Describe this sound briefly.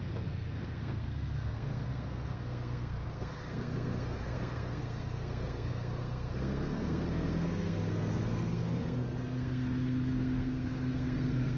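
Snowmobile engine running at speed on a groomed snow trail.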